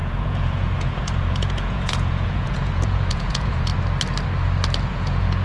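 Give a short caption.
A steady low hum that pulses slowly and evenly, with scattered faint clicks and ticks over it.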